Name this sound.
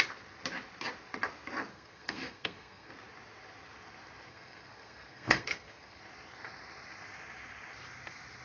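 stirring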